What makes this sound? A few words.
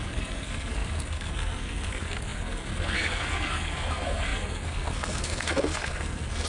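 wind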